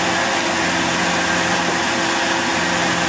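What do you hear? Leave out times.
Engine of a Moffett truck-mounted forklift running steadily while it handles pallets of stone.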